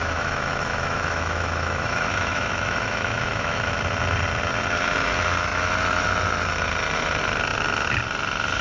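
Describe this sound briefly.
Paramotor engine and propeller running steadily in flight, a constant drone with a strong high-pitched tone.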